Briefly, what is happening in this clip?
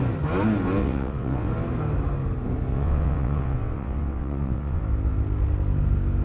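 Snowmobile engine revving up and down while pushing through deep powder snow.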